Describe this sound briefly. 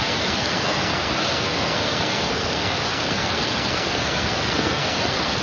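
Steady, even rushing of a heavy water discharge from a dam's gates, unbroken throughout.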